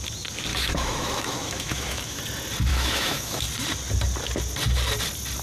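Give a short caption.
Cord being pulled through and wrapped around log poles, sliding and rasping against the bark, with scattered small clicks and a few low thumps from handling.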